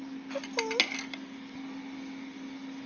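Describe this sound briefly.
Dishes and utensils being handled: a few scattered clinks and knocks of glass and crockery.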